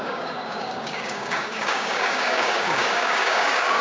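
Large audience applauding after a speaker's punchline, the clapping growing steadily louder.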